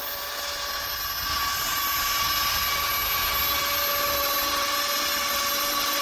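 Handheld plastic extrusion welder running steadily as it lays a bead of melted weld rod along a geomembrane seam. Its motor gives a steady high whine over a hiss, slightly louder from about one and a half seconds in.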